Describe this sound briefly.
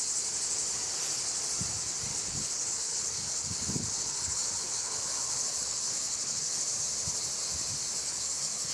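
A steady, unbroken chorus of cicadas singing, high-pitched and constant.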